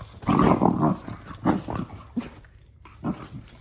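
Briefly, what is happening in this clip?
Two hound dogs play-fighting, making short growls and grumbles at each other.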